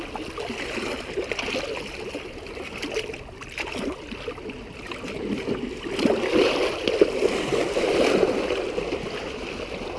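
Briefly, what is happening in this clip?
A few light clicks of pliers working a hook out of a fish's mouth.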